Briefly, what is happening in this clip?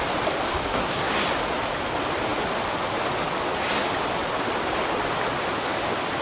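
Mountain stream rushing steadily, an even wash of water noise.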